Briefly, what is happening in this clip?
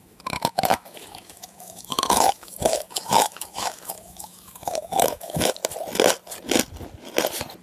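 Close-up biting and chewing of a crumbly white lump of Nakumatt eating chalk.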